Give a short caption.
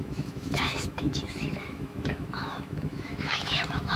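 A person whispering, starting a moment in.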